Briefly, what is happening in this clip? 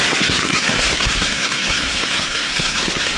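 Ripe mulberries and small sticks falling onto a cloth tarp as the mulberry tree is shaken, with the shaken leaves rustling.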